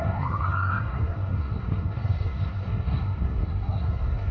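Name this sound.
siren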